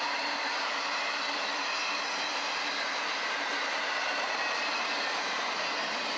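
Long freight train rolling past at close range: a steady, loud rumble and rattle of freight-car wheels on the rails, with thin, steady high whining tones over it.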